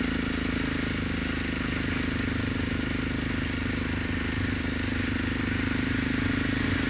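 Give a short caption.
ATV engine running steadily under way, with wind and rattle from the ride.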